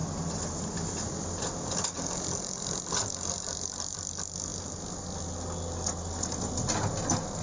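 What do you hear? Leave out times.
Doosan wheeled excavator's diesel engine running under hydraulic load while it digs and dumps earth, the engine working harder at times, with scattered clanks and knocks of the bucket against soil and stones.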